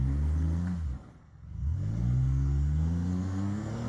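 Off-road 4x4's engine revving under load on a rock climb: the revs rise, drop off about a second in, then climb again and hold high.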